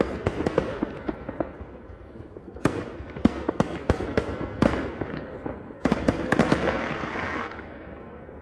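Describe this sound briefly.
Many aerial fireworks going off at once: dense, rapid bangs and crackling.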